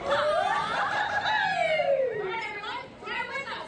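A grito, the Mexican celebratory yell: one long drawn-out cry that rises and then slides down in pitch over about two seconds, followed by a few shorter cries.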